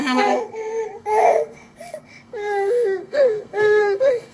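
A seven-month-old baby making a string of short, high-pitched whiny vocal sounds, about seven in all, with brief pauses between them.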